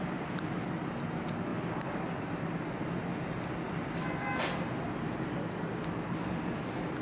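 Steady rumble and hum of a subway station and tunnel as a departing R142A train runs off into the tunnel, with one sharp clank about four and a half seconds in.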